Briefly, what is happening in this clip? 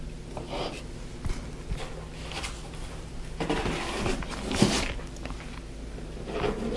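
Cardboard game boxes and a paper print being handled and shifted.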